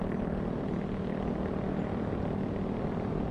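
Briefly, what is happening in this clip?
A steady engine drone with a low hum and overtones above it, over a broad wash of noise.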